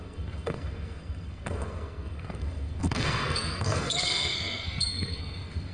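A basketball bouncing and slapping into hands on a hardwood gym floor, a few separate thuds. High squeaks, typical of sneakers on the court, follow in the second half.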